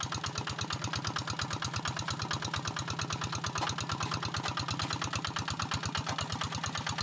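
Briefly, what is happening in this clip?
Kubota RD 85 single-cylinder diesel engine of a Quick G1000 Boxer two-wheel hand tractor running steadily under load while pulling a moldboard plough through dry paddy soil, with a fast, even firing beat.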